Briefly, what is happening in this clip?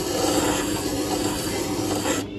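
Steel edge of a 10-inch Victorinox butcher knife grinding against the wet stone of a Scheppach Tiger 3000VS, dressed to a rough 220 grit, as a steady rasp over the motor's hum.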